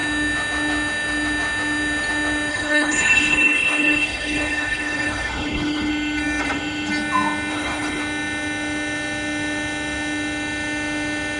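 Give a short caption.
Hydraulic power unit of a monoser PB15-R3 concrete placing boom running: its electric motor and hydraulic pump give a steady hum, with a few short shifts in tone as the placing arm is moved out.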